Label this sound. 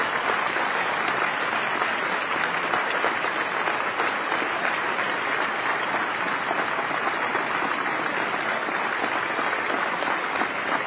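applause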